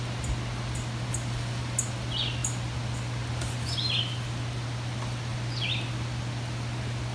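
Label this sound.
bird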